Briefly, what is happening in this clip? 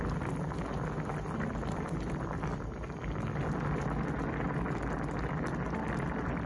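Budae jjigae broth at a rolling boil in a wide shallow pot: a dense, steady bubbling made of many small pops.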